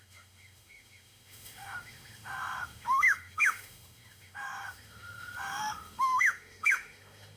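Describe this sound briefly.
White-crested laughingthrush calling in three bouts of quick, loud squawky notes, many of them sharp upward sweeps, with short pauses between.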